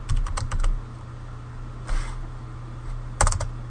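Typing on a computer keyboard: a quick run of several keystrokes in the first second, a pause, then another short burst of keys near the end, over a steady low hum.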